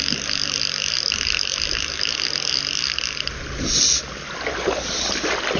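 Fly reel's click-and-pawl ratcheting steadily as line is reeled in on a hooked trout, stopping abruptly about three and a half seconds in. A short hiss follows just after.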